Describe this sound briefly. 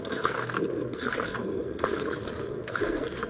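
Hand milking a cow into a partly filled steel bucket.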